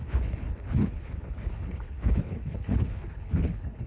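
Wind buffeting the microphone on horseback, with a regular soft thump about every two-thirds of a second in time with the horse's walking stride.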